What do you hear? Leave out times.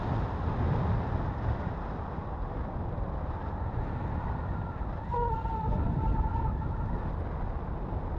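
Wind rushing over the camera microphone of a paraglider in flight, a steady roar that swells and eases in gusts.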